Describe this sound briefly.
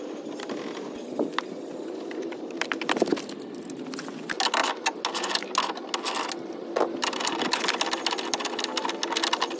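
Irregular metallic clicks and clinks of a socket ratchet and loose bolts being worked inside a car door's sheet-metal shell as the window glass is unbolted from its regulator. The clicks come in clusters.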